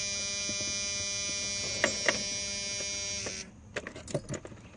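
A steady electrical buzz in a Dodge Cummins pickup's cab with the ignition switched on, with two sharp clicks about two seconds in. The buzz cuts off suddenly about three and a half seconds in, and a few light clicks follow.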